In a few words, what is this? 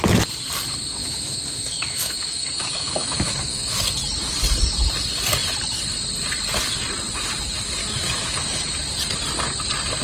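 insects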